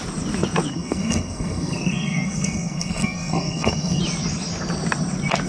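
A few sharp clicks and knocks of stone and a fishing rod's spincast reel as the rod is wedged among rocks, with two louder knocks, one near the middle and one near the end. A steady high drone of insects runs beneath.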